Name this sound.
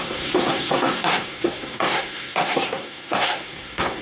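frying pan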